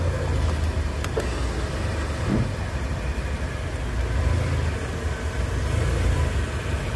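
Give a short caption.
Subaru Legacy's boxer engine idling steadily.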